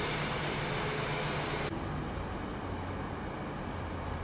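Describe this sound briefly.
Steady mechanical drone of heavy machinery running.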